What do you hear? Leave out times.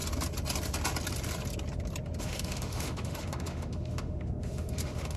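Steady low hum of a stationary car heard from inside the cabin, with scattered light rustles and clicks over it.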